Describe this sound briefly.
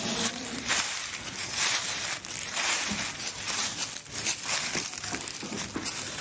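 Footsteps crunching through a thick layer of dry fallen leaves: an unbroken run of crackling steps.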